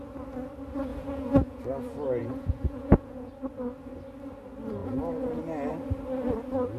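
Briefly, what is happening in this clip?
Honeybees buzzing in a steady hum around an opened hive, with single bees passing close by and wavering in pitch. A few sharp knocks come as the hive is worked.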